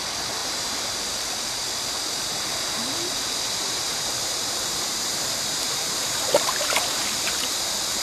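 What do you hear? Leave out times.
Stream water running steadily.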